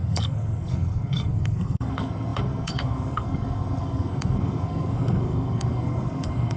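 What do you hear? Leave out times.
Metal spoon clinking against a ceramic bowl while a dipping sauce is stirred.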